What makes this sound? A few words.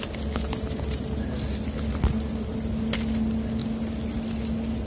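footsteps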